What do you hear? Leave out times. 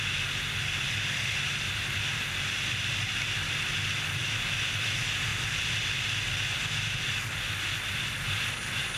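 Ducati 1299 Panigale's L-twin engine running steadily at cruising speed on the road, mixed with wind rush over the on-board microphone.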